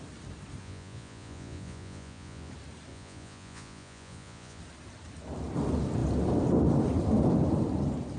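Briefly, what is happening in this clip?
Recorded rain-and-thunder effect.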